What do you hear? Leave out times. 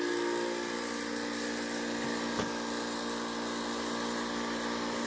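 Air compressor running steadily with an even, multi-toned hum as it draws biogas out of an inner tube and pumps it into a propane tank.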